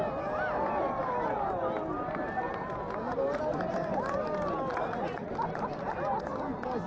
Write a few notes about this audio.
Annual horse races along Karekare Beach front